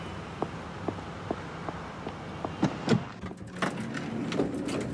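Footsteps tapping about twice a second, then a couple of louder knocks and a cluster of clicks as an elevator's sliding doors move. A low steady hum starts near the end.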